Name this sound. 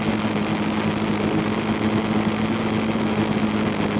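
drone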